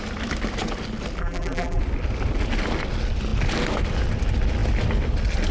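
Mountain bike descending a dirt trail: a steady low rumble of tyres and frame over the ground with wind on the microphone, broken by occasional sharper rattles over bumps. The camera gimbal's vibrating buzz runs through it.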